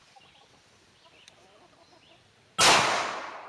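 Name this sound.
gunshot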